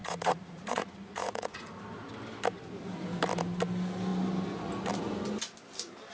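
Short metallic clicks and scrapes of a screwdriver and hex key working screws and nuts on a laser engraver's metal frame. A steady low hum runs underneath and stops near the end.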